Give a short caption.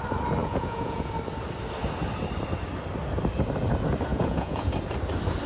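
CSX freight train passing close.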